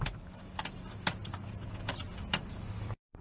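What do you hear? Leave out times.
Hand tools and metal parts clicking and clinking irregularly as a mechanic works up under the gearbox during a clutch replacement.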